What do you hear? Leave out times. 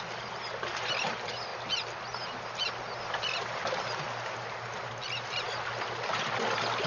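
Open-air lakeside and roadside ambience: birds calling in a few quick runs of short, high chirps over a steady background.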